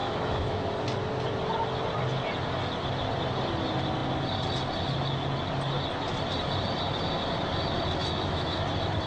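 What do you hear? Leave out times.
Steady engine, tyre and wind noise inside a police cruiser running at over 100 mph, keeping an even level throughout.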